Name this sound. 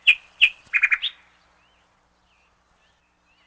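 bird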